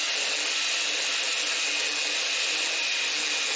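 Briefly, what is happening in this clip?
Metal-cutting band saw running and cutting through square steel tube.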